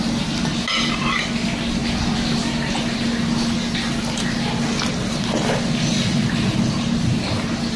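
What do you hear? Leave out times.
Metal spoons and forks clinking and scraping against a glass serving bowl as noodles are lifted out.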